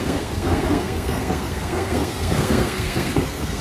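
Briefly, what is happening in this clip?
Electric commuter trains running through the station, wheels rumbling and clicking over the rail joints.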